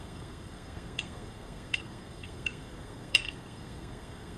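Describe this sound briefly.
A spoon clinking and scraping against a small glass baby-food jar while food is scooped out.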